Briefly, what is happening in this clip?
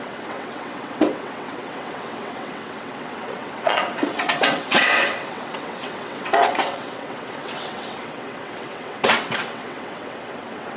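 Pneumatic wrench on an air hose running a tie rod end's castle nut down onto its stud.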